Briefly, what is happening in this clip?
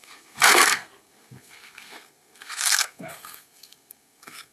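Plastic Plarail toy track pieces being handled.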